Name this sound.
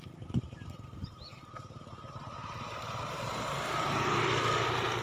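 motorcycle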